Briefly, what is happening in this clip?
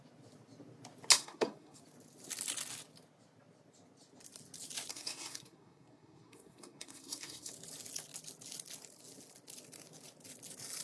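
Plastic cling film and food wrappers crinkling and tearing as hands handle them.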